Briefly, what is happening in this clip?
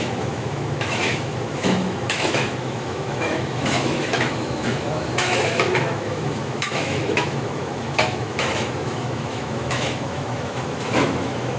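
A large metal spatula scraping and knocking against a big metal cooking pan while thick carrot halwa is stirred and mixed.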